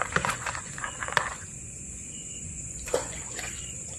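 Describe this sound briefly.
Hands rubbing and rinsing raw catfish in a plastic basin of water: wet squelching, sloshing and splashing.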